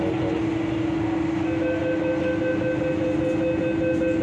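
Door-closing warning beeps on an MTR South Island Line S-Train at the platform: a repeating beep starts about one and a half seconds in and stops around the time the doors shut, over the train's steady hum.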